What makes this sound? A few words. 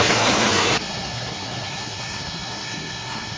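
waterfall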